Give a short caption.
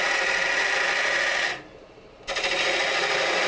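A lathe tool cutting into spinning basswood while hollowing a bowl: a steady scraping noise of shavings coming off.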